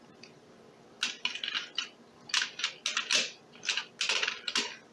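Sharp clicks and light clatter of small hand tools being put away, a quick irregular run of hard taps starting about a second in and stopping near the end.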